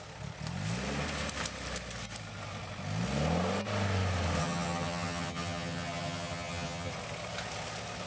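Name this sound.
engine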